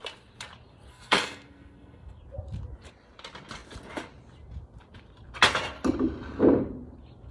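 Knocks and clatter of furniture and a hand truck being handled at the back of a moving truck. There is a sharp bang a little over a second in, a run of lighter knocks in the middle, and a louder, longer clattering bang about six seconds in.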